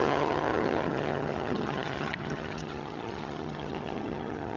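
Water poured from a plastic bucket splashing into a shallow plastic basin, a steady rushing splash that starts suddenly and eases a little.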